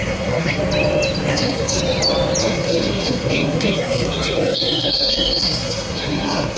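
Small birds singing, a string of short, high, repeated chirping notes, over a steady low hum.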